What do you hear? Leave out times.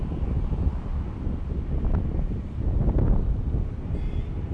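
Highway traffic and wind rushing on the microphone while riding along a road.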